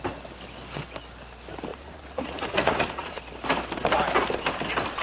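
Horse-drawn wagon on the move, with hoofbeats and wheels rattling; the clatter grows louder and denser about two and a half seconds in.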